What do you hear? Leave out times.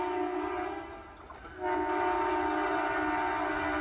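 Indian Railways WDM3A diesel locomotive's multi-tone air horn sounding in long, steady blasts.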